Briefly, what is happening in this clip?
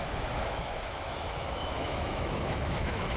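British Airways Boeing 777 jet flying low overhead with its landing gear down.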